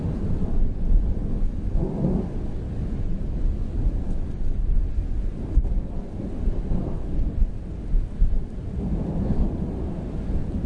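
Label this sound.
thunder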